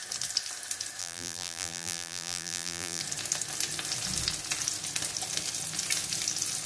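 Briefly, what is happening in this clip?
Cherry tomato halves frying cut side down in olive oil and butter with chopped garlic on low heat: a steady crackling sizzle, growing a little louder.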